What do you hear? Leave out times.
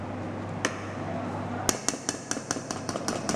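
A serving spoon scraping and scooping cooked rice in an electric rice cooker's non-stick inner pot, with a few light clicks.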